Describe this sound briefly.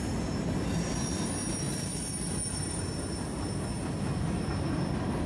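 Freight cars rolling past on a curve: a steady rumble of wheels on rail, with high thin wheel squeal that comes and goes in stretches as the wheel flanges grind through the curve.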